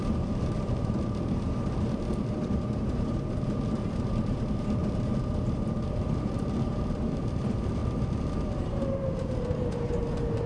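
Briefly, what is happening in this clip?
SeaBus passenger ferry's engines running with a steady heavy rumble and hum.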